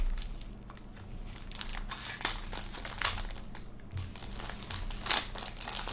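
Foil wrapper of a Topps Chrome baseball card pack crinkling as it is handled and opened, in many quick, irregular crackles.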